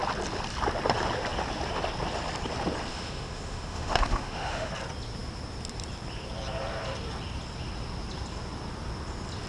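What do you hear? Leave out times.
River ambience from a kayak: birds calling now and then over a faint steady high whine.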